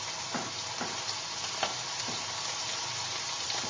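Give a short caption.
Chicken livers frying in hot butter in a pan.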